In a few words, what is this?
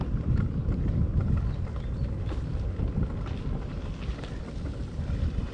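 wind noise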